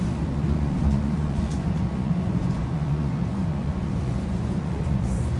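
Steady low rumble inside the carriage of a Taiwan Railway EMU700 electric train, with an even hum and no rising or falling inverter whine.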